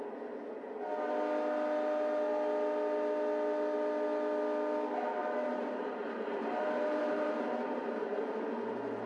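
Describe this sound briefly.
Sound system of an LGB G-scale Amtrak Genesis model diesel locomotive.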